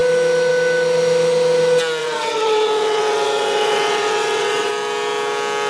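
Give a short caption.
Delta benchtop thickness planer running with a steady whine.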